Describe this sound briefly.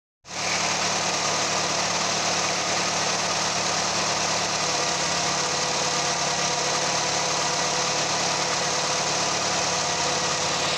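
2013 Nissan X-Trail's 2.0-litre four-cylinder petrol engine idling steadily.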